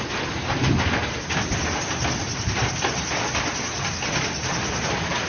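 Night chorus of crickets: a steady, high trill that dips for about a second near the start, over low, repeated croaks of frogs.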